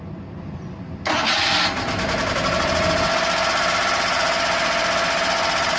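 Suzuki F6A 660cc three-cylinder 12-valve carbureted engine starting: a low rumble of cranking, then it catches about a second in with a brief loud burst of revs and settles into a steady idle.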